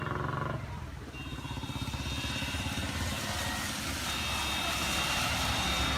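Car traffic passing on a rain-soaked road: engines and tyres hissing through water on the tarmac. The hiss grows louder after about a second and a half and stays steady, with faint high whistling tones over it.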